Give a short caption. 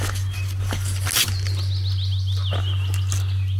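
Footsteps crunching on a gravel track.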